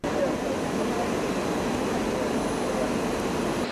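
Steady, even background noise of a running textile factory, a constant hiss and hum of machinery and ventilation, cutting in abruptly just after the start.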